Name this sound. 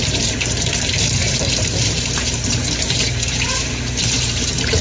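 water tap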